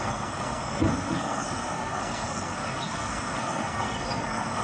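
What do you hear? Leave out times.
Coleman 530 Fireball pressurized gasoline stove burning steadily under a kettle: an even rushing hiss from the burner.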